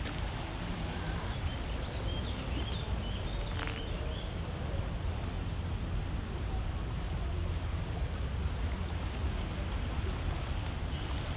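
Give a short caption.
Steady rush of a shallow, rocky river running over stones and small rapids.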